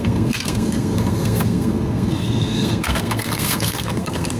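Steady low hum of a supermarket's chiller aisle. About three seconds in comes a burst of clicks and plastic crackling as a bag of grated cheese is pulled off the shelf and handled over a plastic shopping basket.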